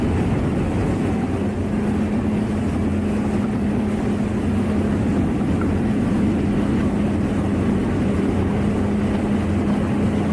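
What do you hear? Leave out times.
Yamaha 275 outboard on a Triton 21XS bass boat running at high speed over a steady rush of wind and water.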